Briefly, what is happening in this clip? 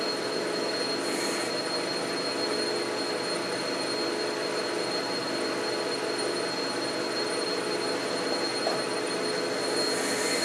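Metal lathe running at speed while a boring bar takes a finishing cut inside a hub.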